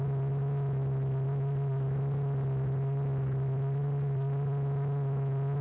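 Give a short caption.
Sea-Doo personal watercraft engine running at a steady speed.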